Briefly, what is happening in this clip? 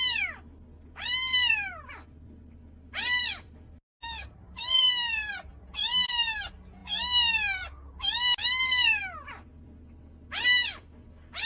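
Cat meowing over and over.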